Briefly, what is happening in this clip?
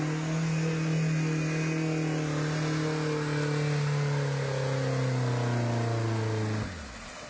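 Off-road vehicle engine revved hard and held at high revs while labouring in deep mud.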